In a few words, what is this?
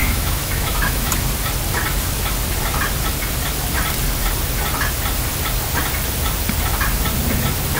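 ticking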